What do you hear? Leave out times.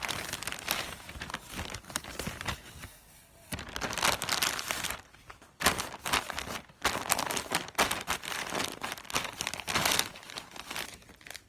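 Paper bag and plastic packaging crinkling and rustling as they are handled and opened. A softer rustle comes first.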